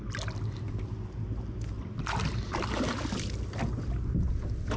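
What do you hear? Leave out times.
Rowing boat being rowed: irregular splashes of the oars in the water and knocks of wood against the boat.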